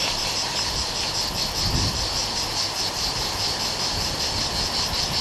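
Cicadas buzzing in the trees: a steady, fast-pulsing high drone. There are a couple of low bumps, about one and a half seconds in and again near the end.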